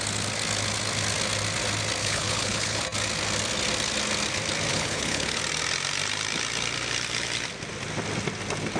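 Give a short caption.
Four Rolls-Royce Merlin V12 engines of an Avro Lancaster running at taxi power, a loud steady drone as the bomber taxis past.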